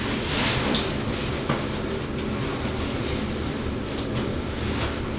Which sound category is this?
Sound effects > Human sounds and actions